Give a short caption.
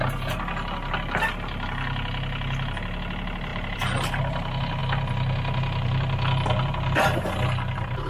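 Kubota U-10 mini excavator's diesel engine running steadily, with scattered knocks as it comes down off the truck.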